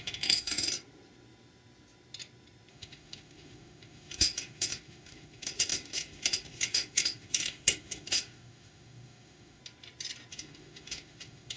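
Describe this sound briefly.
Steel flat washers and nuts clinking against a steel puller bar and threaded rods as they are fitted and threaded down by hand: runs of light metallic clicks and rattles in several bursts.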